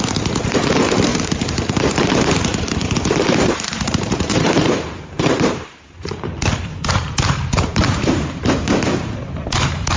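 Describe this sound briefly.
Fireworks going off in rapid succession: a dense, nearly unbroken run of bangs and crackles as shells are launched and burst overhead.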